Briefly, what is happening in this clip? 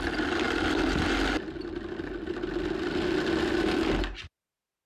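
Lego Technic treadmill of plastic tread links running: a fast, even clatter of the links, with the rattle of a small Lego vehicle's plastic wheels and frame rolling on them.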